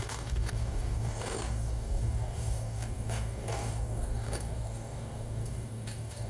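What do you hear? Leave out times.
Hex-head metal roofing screws clinking against one another and against welded wire mesh as they are handled and dropped into it, with the plastic bag crinkling.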